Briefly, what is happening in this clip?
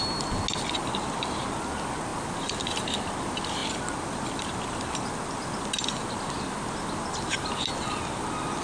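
Scattered sharp clicks and knocks from a 1960s Japanese sidecast centrepin reel, an Angler Scout 8-80, being handled: the reel is swung on its foot and its spool and fittings are moved, about a dozen separate clicks in all.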